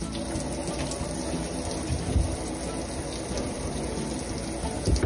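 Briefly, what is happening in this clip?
Kitchen tap running steadily into a stainless steel sink, water splashing over potatoes as they are rinsed clean of soil. A couple of dull knocks sound through it.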